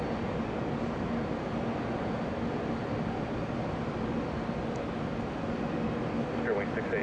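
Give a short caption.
Airbus A320neo jet engines at takeoff power, a loud steady roar with a constant low hum, as the airliner makes its takeoff roll and climbs out.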